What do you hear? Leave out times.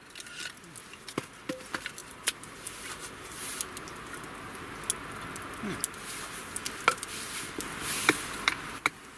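Wood being chopped and split on a wooden chopping block with a hatchet: many sharp strikes at irregular intervals.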